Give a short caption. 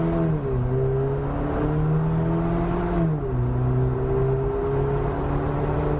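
Jeep Wrangler JL's 2.0-litre turbocharged four-cylinder heard from inside the cabin with the windows up, accelerating hard.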